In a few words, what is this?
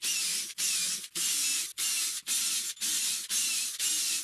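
cordless drill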